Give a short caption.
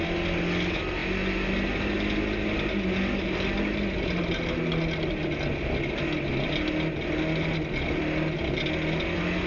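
Banger race car's engine running hard, heard from inside the cab.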